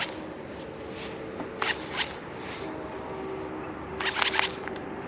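Steady electric hum of a bass boat's trolling motor holding position, with a few short hissing scrapes now and then.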